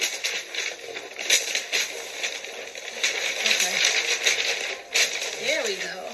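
Wrapping paper rustling and crinkling as it is unrolled and spread over a gift box, in irregular rustles.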